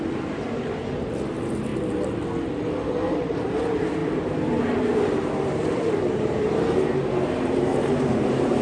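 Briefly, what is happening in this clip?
Pack of winged dirt sprint cars racing, several V8 engines running at once, their pitch rising and falling as they circle the track.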